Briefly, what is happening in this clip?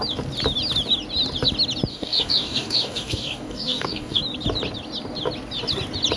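A brood of day-old chicks peeping without a break, many short high chirps overlapping, with frequent soft knocks and scuffs close to the microphone.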